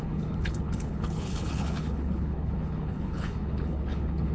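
Chewing and crunching on a potato-coated mozzarella corn dog, with scattered short mouth clicks and a brief crunchy hiss a little over a second in. Under it, the steady low hum of the car.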